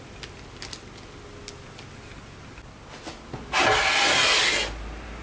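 A metal baking tray scraped across a countertop as it is slid away, a rough scrape lasting about a second, starting about three and a half seconds in. Before that come a few faint light ticks.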